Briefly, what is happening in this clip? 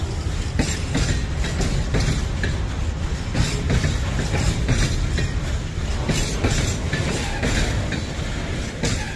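A train of open-top freight wagons rolling past, the wheels knocking over rail joints in a dense, irregular clatter of clanks and knocks.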